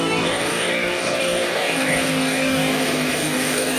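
Pickup truck engine held at high, steady revs while the rear tyres spin in a smoky burnout, the tyre noise a hiss under the engine.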